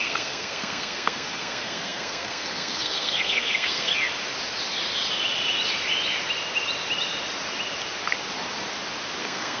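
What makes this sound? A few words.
songbird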